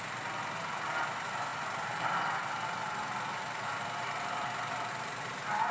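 35mm film projector running, a steady mechanical clatter and whir from its film transport and motor.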